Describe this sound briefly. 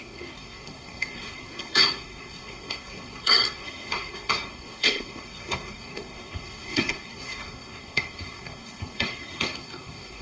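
Metal spoon and fork clinking and scraping against a ceramic plate: scattered single clicks.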